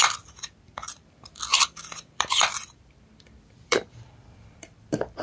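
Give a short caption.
A metal spoon scraping and pressing wet grated pulp through a small stainless-steel mesh strainer and tapping against ceramic bowls: an irregular string of short scrapes and clinks.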